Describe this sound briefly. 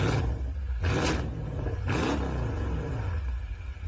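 Mercedes-AMG S63 twin-turbo V8 revved repeatedly in short blips through a full aftermarket exhaust with sport resonator, its factory-linked exhaust valves open in Sport mode. The pitch rises and falls with each blip, and sharp cracks come between several of the revs.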